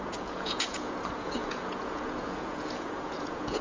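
Eating sounds: a few short wet clicks and smacks from chewing, over a steady background hiss and hum.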